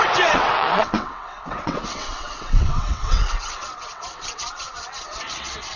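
The end of a man's excited shout, then a sharp knock about a second in and a heavier, dull low thud around three seconds in, over faint background noise.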